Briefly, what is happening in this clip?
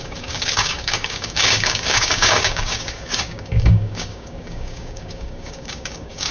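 Foil wrappers of Panini Prizm football card packs crinkling while the trading cards are handled and dealt into stacks: a run of quick taps and rustles.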